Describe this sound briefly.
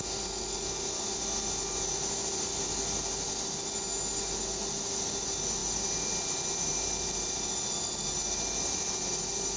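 Wood-panel CNC router's spindle running and machining a wood-grain board, a steady whine over a continuous rush of dust extraction.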